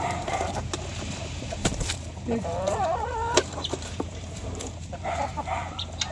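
Hens clucking and giving wavering calls while they feed, with scattered sharp taps among the calls.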